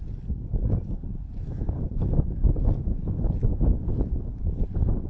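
Wind blowing across a phone's microphone, a low rumble that gusts up and down.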